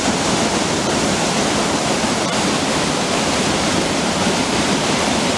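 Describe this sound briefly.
A stream swollen by heavy rain, rushing fast down a stone channel as a loud, steady rush of water.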